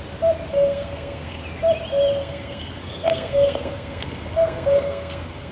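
Common cuckoo calling its two-note "cuck-oo", the second note a little lower, four times at an even pace. Faint higher chirps come in between the second and third calls.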